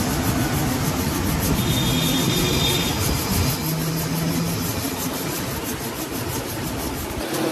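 Steady low rumble of motor vehicles running nearby, with a short steady hum about four seconds in.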